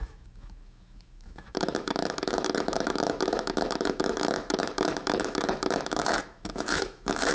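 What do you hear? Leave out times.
Long fingernails fast scratching and tapping on a crocodile-embossed leather box, in quick runs of strokes.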